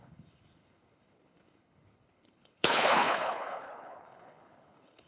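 A single shot from a Ruger Mark II Target pistol firing .22 Long Rifle: a sharp crack about three seconds in, its echo fading away over about two seconds.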